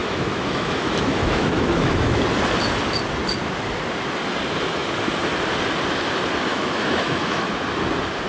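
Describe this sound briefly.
Sea surf washing and breaking on a rocky shore, with wind blowing on the microphone.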